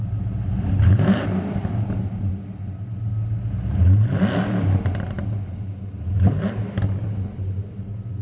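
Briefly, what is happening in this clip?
1993 Ford Mustang Cobra's 5.0-litre V8 cold-started, heard at the exhaust tips.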